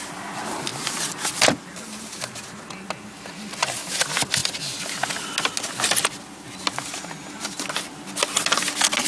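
A paper envelope being handled: rustling and crackling with many short irregular clicks, and one sharp knock a little under one and a half seconds in. A faint steady low hum runs underneath.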